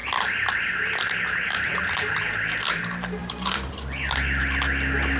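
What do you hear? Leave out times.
A dog chewing and crunching raw turkey drumstick and bone, with wet bites and sharp cracks.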